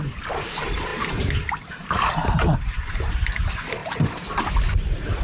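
Sea water lapping and splashing against a small wooden outrigger fishing boat, with low rumble and a few sharp knocks and clicks from gear being handled on board, the loudest about three and a half seconds in and near the end.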